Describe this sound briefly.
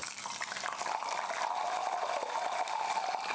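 Sliced coconut sizzling steadily in hot ghee in a small pan, frying brown, with a few light clicks of a spoon lifting the pieces out.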